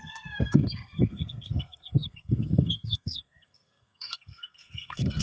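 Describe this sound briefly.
Baby chicks peeping in short, high, repeated cheeps over a run of loud, dull low thumps.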